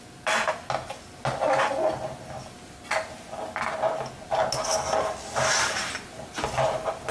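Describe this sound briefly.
Clicks, taps and light clattering as a plastic canopy and a carbon-fibre quadcopter frame are handled and set down on a cutting mat. The clatter comes in irregular bursts.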